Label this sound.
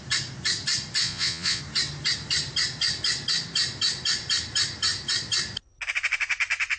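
guinea fowl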